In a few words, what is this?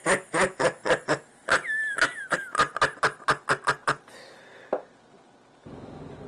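laughter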